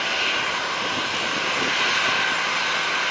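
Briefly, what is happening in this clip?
Jet airliner engines running steadily, a loud whine with a high tone held over the engine noise.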